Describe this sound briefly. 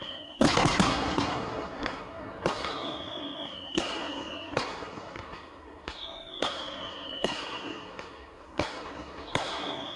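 Aerial fireworks display.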